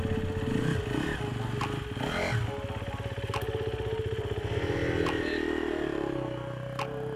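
GasGas dirt bike engine running at low revs, with small throttle changes as the bike rolls along at walking pace.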